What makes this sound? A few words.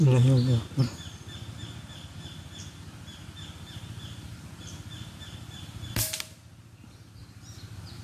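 air rifle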